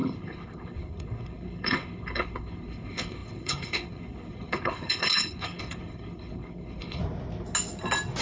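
Steel tooling on a hand arbor press clinking and knocking as a copper coin ring is pressed down through a ring-reducing die: scattered clicks, with a sharp ringing clink about halfway through and a few more ringing clinks near the end.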